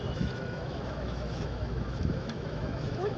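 Busy street-market background: a steady low rumble with people talking, the voices growing clearer near the end.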